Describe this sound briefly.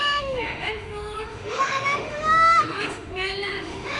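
A group of young children's voices, loud and high-pitched, calling out and talking over one another.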